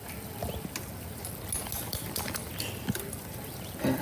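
A dog walking over gravel, with a few light, sharp clinks about four a second in the middle.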